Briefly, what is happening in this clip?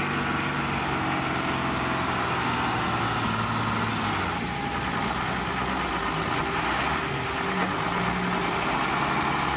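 Off-road 4x4's engine running hard at steady revs while its wheels spin and churn in deep mud; the engine pitch shifts a few times.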